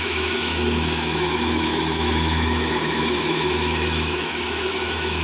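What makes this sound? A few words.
car polisher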